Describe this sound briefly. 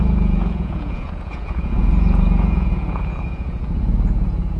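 Car engine running while the car is driven slowly a short distance, a steady low rumble that swells several times as it pulls.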